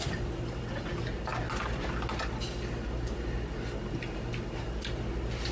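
Scattered light clicks and taps from handling kitchen utensils and containers, a few sharp ones in the middle, over a steady low hum.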